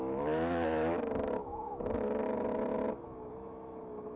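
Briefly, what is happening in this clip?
Kawasaki KX125 single-cylinder two-stroke motocross engine revving up and easing off in repeated short bursts as the bike is ridden.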